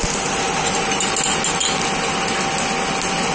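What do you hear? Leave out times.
Sliced onion, carrot, green capsicum and cashews sizzling in oil in a non-stick frying pan, stirred and scraped with a wooden spatula in scattered light knocks.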